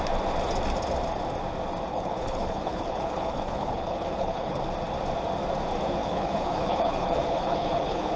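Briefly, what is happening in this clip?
Camper van's engine and tyre noise heard from inside the cab while driving through a road tunnel.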